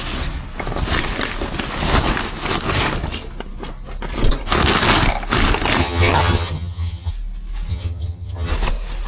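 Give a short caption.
Rummaging through belongings: irregular rustling and crinkling with scattered knocks and clicks.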